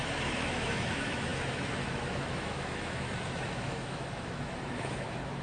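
Steady sizzling hiss of pork belly (samgyeopsal) cooking on a tabletop grill plate.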